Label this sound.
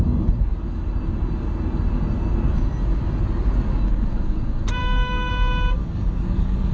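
car horn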